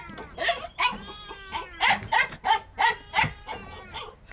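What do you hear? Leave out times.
A dog giving one long high whine.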